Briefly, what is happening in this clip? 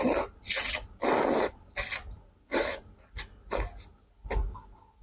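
A person slurping instant noodles in broth off chopsticks: a run of short sucking slurps.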